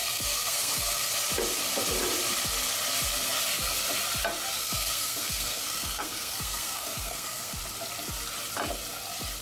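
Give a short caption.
Boiled chicken pieces dropped into hot oil with garlic powder, sizzling in a nonstick pot.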